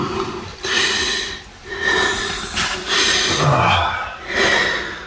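A person breathing loudly close to the microphone, breaths in quick succession about one a second.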